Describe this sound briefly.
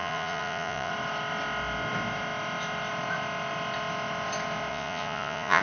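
A steady hum of several even tones, with a few sharp clicks and knocks.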